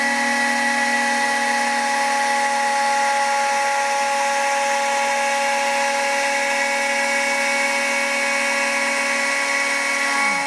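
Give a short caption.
Router with a straight bit milling a white plastic sheet: a steady motor whine with cutting noise.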